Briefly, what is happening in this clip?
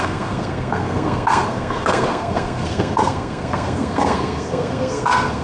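Pickleball paddles striking a plastic ball.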